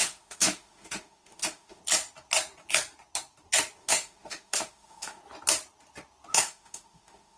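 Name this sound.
dust sticker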